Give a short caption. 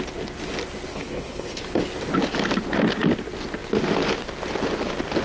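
Dry leaf litter on the forest floor crackling and rustling as it is disturbed, in scattered crisp crackles.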